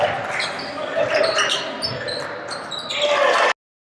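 Live game sound from a basketball gym: the ball bouncing on the hardwood court amid voices of players and spectators. It cuts off suddenly near the end.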